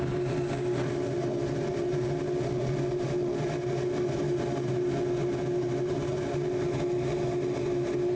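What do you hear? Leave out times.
Cremation furnace running with its door open: the steady roar of the burner flames and combustion-air blower, with a constant mechanical hum underneath.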